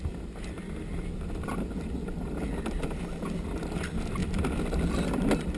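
Gravity luge cart rolling downhill on a concrete track: a steady low rumble from the wheels, with a few short knocks and rattles from the cart along the way.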